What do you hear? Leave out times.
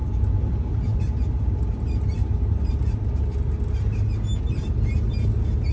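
Tractor-trailer truck's diesel engine running steadily under way, a deep, even rumble heard from inside the cab.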